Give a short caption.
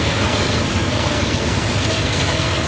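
Norfolk Southern freight train passing close, its diesel locomotives rumbling.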